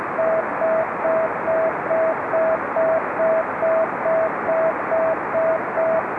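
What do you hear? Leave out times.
Unidentified 432.075 MHz beacon heard through an amateur radio receiver in CW mode.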